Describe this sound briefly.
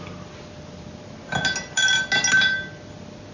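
Paintbrush clinking against a glass water jar during watercolour painting.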